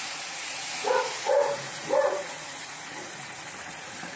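Hot ghee tempering with bay leaves and kasuri methi sizzling as it hits the simmering chicken gravy, the hiss slowly dying down. About a second in, three short barks come in quick succession.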